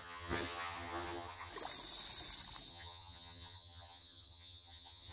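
Water sloshing and dripping as a plastic basket is dipped through a shallow muddy pond. Then a loud, steady, high-pitched insect buzz swells in over about two seconds and holds.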